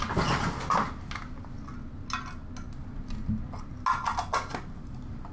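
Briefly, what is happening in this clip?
Hockey card box and pack wrapper being opened by hand.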